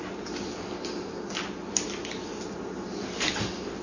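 Foil-laminate ration pouch of strawberry jam being handled and torn open by hand: scattered short, faint crinkles and crackles of the foil over a steady low hum.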